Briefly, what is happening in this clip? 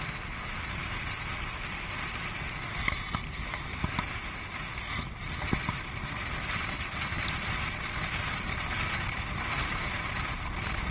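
Land sailer running across a dry lake bed: a steady rush of wind over the microphone and low rumble of the moving craft.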